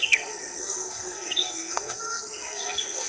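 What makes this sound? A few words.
insects and birds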